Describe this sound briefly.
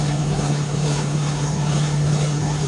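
Homemade pottery wheel driven by an upcycled car alternator, running steadily with a low even hum.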